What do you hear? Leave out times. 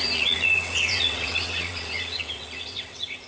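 Background nature ambience.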